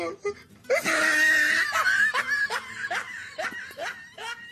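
A man laughing excitedly: a loud laughing cry about a second in, then a run of short falling 'ha' sounds, about three a second, growing fainter toward the end.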